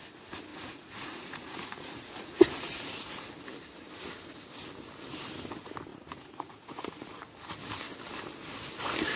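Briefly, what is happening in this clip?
Hands unlacing hiking boots: laces pulled through the hooks and eyelets amid rustling of clothing, in short irregular scrapes.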